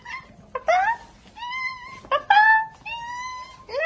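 Long-haired domestic cats meowing repeatedly: about six meows, mostly short and rising in pitch, with one longer held meow near the end.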